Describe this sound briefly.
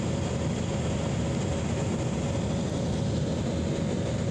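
Airbus A320 jet engines and rushing airflow heard inside the passenger cabin during the climb after takeoff: a steady, loud noise, heaviest in the low range, with a faint steady hum.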